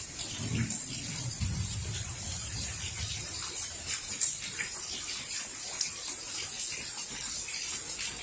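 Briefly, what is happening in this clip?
Steady rain falling, a constant hiss full of fine pattering drops.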